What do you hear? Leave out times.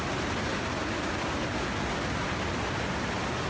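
The Partnach, a mountain river, rushing as white water through a narrow rock gorge: a loud, steady rush of water.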